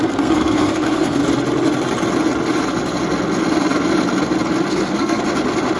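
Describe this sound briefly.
Drill press running, its twist bit boring a new water-jacket hole through the deck of a 351 Cleveland cylinder head.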